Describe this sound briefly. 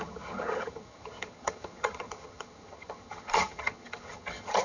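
Scattered light clicks and taps of plastic parts being handled and fitted together on a toy gel blaster.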